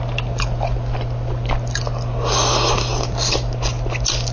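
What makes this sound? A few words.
chewing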